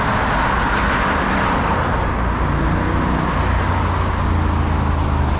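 Steady road traffic: a continuous rush of tyres and engines from passing vehicles, with a heavier vehicle's low engine drone joining about halfway.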